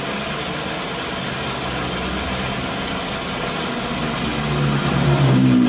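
Metal lathe running with a motorcycle cylinder head spinning in the chuck while a carbide tool cuts its combustion dome. A steady machine noise, with a low hum that swells louder over the last couple of seconds.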